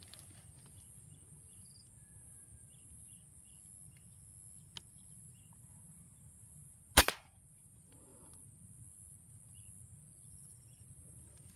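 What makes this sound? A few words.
air rifle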